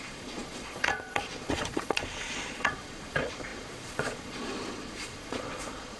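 A few sharp clicks and light knocks of hard objects being handled, with the loudest about half a second in and another about two and a half seconds in.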